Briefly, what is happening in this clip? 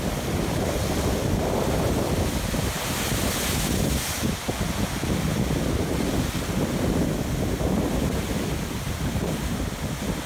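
Ocean surf surging and crashing against dark rock in repeated swells, with foaming water pouring back off the rock ledges. Wind buffets the microphone.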